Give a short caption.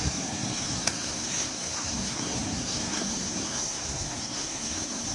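Steady rush and splash of a pond fountain's spray.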